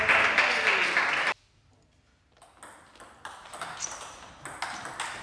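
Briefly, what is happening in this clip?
Table tennis rally.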